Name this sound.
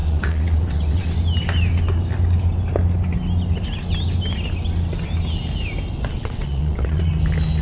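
birds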